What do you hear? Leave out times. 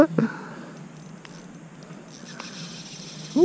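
A man laughing in a quick run of five or six loud 'ha' bursts.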